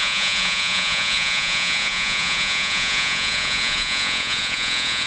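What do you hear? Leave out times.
Motorcycle engine running hard under acceleration, heard from on the bike, under a steady rush of wind over the microphone.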